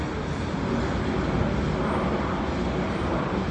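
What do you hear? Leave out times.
Freight train rolling past, a steady low rumble.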